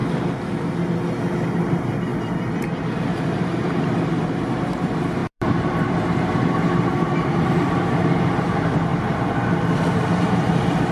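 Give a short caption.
Harbour tug's diesel engines running steadily under load while towing a ship on a line, a deep even drone with a stack of steady engine tones and propeller wash.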